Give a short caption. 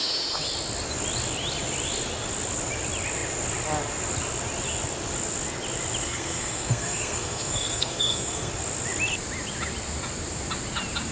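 Outdoor woodland ambience of high-pitched insects droning steadily, with scattered bird chirps.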